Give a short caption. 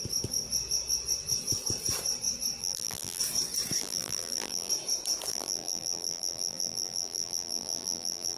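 A cricket chirping steadily.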